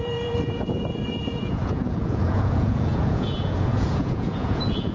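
Street traffic noise heard from a moving vehicle, with a steady road rumble. A vehicle horn holds a pitched tone for about the first second and a half, and two short high-pitched beeps follow later.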